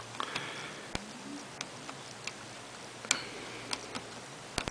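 Light, irregular clicks and ticks of small steel parts handled by fingers: a loosened screw and lever being worked free from a Kleinschmidt TT-98 teletype's rangefinder mechanism, with two brief scratchy rubs and a quick double click near the end.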